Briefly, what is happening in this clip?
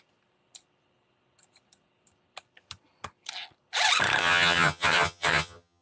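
Light clicks of small parts being handled.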